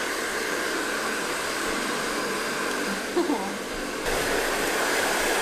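Handheld hair dryer blowing steadily, a constant rushing hiss that steps up louder about three-quarters of the way through.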